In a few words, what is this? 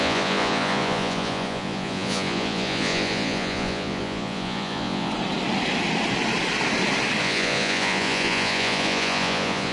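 surf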